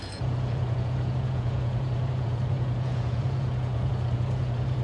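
A few sharp cracks at the very start, then a heavy truck engine, that of a police water-cannon truck, cuts in about half a second in and runs on as a steady, even low drone.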